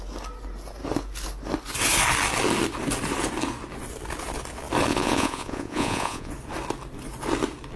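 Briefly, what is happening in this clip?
Close-miked bites and chewing of soft, frosty white ice: an uneven run of crunches, with several louder crunching bites standing out.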